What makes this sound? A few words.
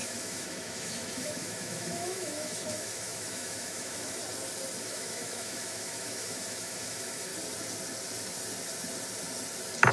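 water tap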